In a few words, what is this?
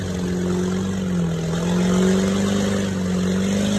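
truck engine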